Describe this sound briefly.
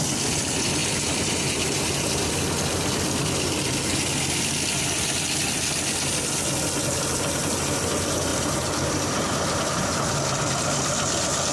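Grain pouring in a heavy stream from a combine harvester's unloading auger spout into a trailer: a steady rush, like gushing water. The combine's engine runs steadily underneath.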